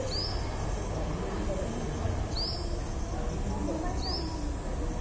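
A bird repeating a short rising chirp about every two seconds, three times, over a faint steady outdoor background.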